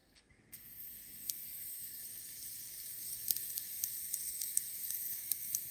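Pancake batter sizzling in a hot, oiled cast-iron pancake skillet as it is poured: a quiet, steady hiss with scattered crackling pops, starting abruptly just under a second in.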